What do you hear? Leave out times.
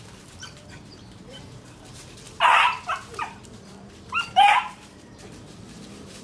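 Beagle puppy barking in short, high yips.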